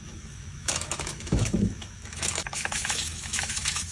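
Plastic-foil seasoning sachet crinkling as it is handled and tipped out, in scattered faint crackles.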